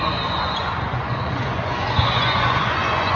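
Volleyball hall ambience: balls being struck and bouncing on the courts as short knocks, with one sharper hit just after the start, over a steady wash of crowd chatter in a large, echoing hall.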